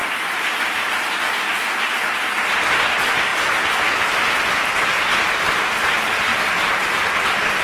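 Many people applauding together, a dense steady clapping that grows a little louder about two and a half seconds in.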